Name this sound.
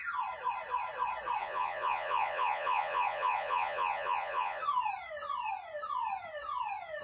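car alarm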